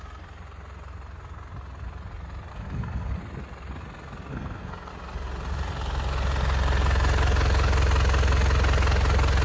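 Hino S05C four-cylinder diesel engine idling steadily in an open engine bay, growing much louder over the last few seconds.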